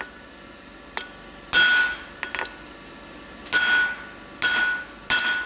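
Hand hammer striking a 6 mm round bar laid across a hot flat-bit tong jaw on the anvil, pressing a cross groove into the nib. There are about five heavy, ringing blows, spaced roughly a second apart, with a few lighter taps between them.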